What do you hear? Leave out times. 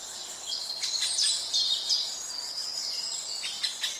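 Woodland birdsong, with several songbirds singing over one another in high, quick phrases.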